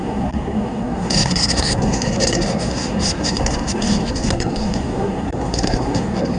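Scratching and rustling handling noise on a wired earphone microphone as its cable is handled at the shirt collar. It starts about one and a half seconds in, with scattered small clicks and one sharp click about four and a half seconds in.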